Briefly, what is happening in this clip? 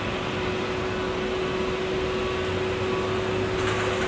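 Airbus A380's jet engines running at taxi idle: a steady whine over a continuous rush.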